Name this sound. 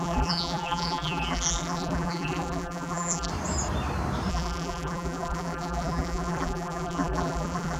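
birds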